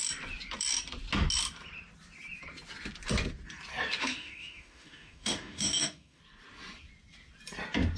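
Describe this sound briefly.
Hand tools working the strut top-mount nut of a Citroen Ami's front McPherson strut.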